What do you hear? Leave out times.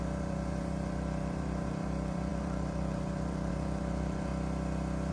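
Westinghouse 3200 PSI gas pressure washer's small engine running steadily at a constant speed while the wand sprays soapy water with a hiss.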